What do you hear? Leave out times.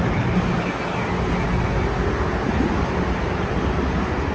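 Busy city street noise: road traffic passing with a steady low engine hum, which fades for a while and comes back.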